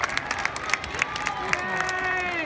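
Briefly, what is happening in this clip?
Arena crowd clapping and cheering.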